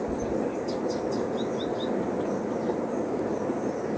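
Steady rushing of a river in flood, with three short high bird chirps about one and a half seconds in.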